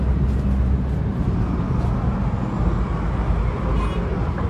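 Steady low rumble and hum inside a crowded car of Addis Ababa's electric light-rail train, with a brief faint high tone about four seconds in.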